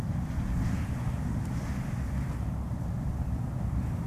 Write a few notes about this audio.
Evident in this recording, with mic placed directly on concrete mirror concave face, is a noticeable, resonant hum below 150Hz. Wind gusts on the cliffs were quite strong.